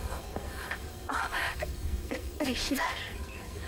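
A person's voice: a few short, soft utterances over a steady low hum.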